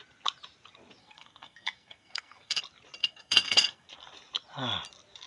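Close-up chewing and biting of a raw, unripe green saba banana: scattered wet mouth clicks and smacks, a louder bite a little past halfway, and a short falling 'mm' from the eater about five seconds in.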